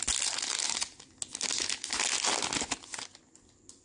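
A foil 2021 Topps Chrome Tennis card-pack wrapper being torn open and crinkled by hand. The crackling comes in two stretches, the second louder, and stops a little after three seconds.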